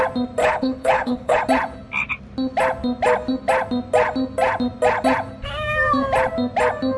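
A croaking sound repeating evenly about three times a second, with a short wavering cry about five and a half seconds in.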